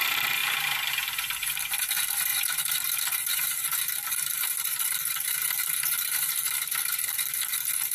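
Jensen #65 toy live steam engine running on its own, a rapid, even patter of exhaust beats and light mechanical clatter over a steam hiss. The sound dips for about a second near the start, then picks up again at a steady pace.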